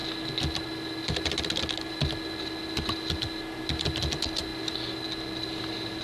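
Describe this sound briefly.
Computer keyboard typing in several short bursts of keystrokes with pauses between them, over a steady faint hum.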